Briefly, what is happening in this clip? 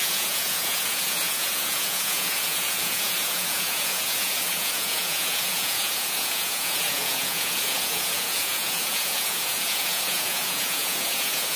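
Heavy rain falling in a steady downpour, a dense, even hiss that holds at the same loudness throughout.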